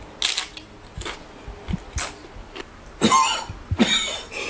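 A man coughing after eating a habanero chile: a few short, sharp sounds, then two harsher coughs about three and three and a half seconds in, as the chile's heat catches his throat.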